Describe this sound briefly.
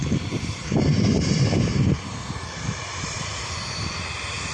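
Embraer ERJ-145 regional jet taxiing, its two rear-mounted turbofan engines running with a steady hiss and a faint high whine.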